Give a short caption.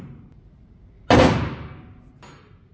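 Heavy pieces of scrap steel (a rusty square tube, a leaf spring and a large open-end wrench) set down one after another on a steel-topped workbench.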